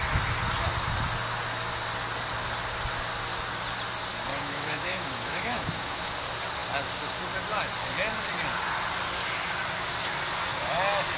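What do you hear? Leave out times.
A steady, high-pitched chorus of crickets trilling without a break.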